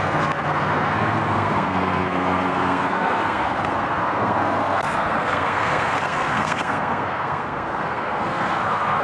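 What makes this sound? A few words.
highway traffic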